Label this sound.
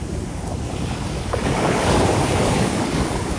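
waves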